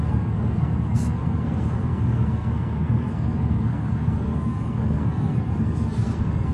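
Steady road and engine noise of a car cruising at highway speed, heard inside the cabin as a low, even rumble, with one short, faint high click about a second in.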